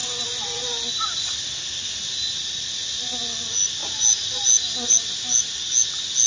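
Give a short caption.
Steady high buzzing of an insect chorus in the forest.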